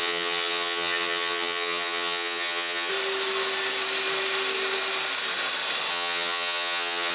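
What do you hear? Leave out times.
Corded handheld circular saw running steadily as it cuts along a plywood sheet, its motor pitch wavering slightly as the blade is fed through the wood.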